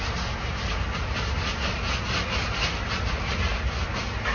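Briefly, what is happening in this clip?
Rapid back-and-forth scrubbing as a kitchen surface is scrubbed to lift greasy grime.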